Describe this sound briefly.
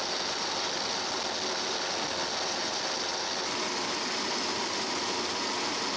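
Steady helicopter engine and rotor noise on aerial footage of the lava.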